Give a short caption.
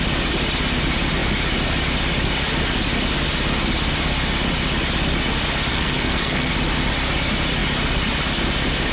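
Air hammer on a truck-mounted drill rig pounding a 18-inch hole through solid rock: a loud, steady, unbroken noise with an engine running beneath it.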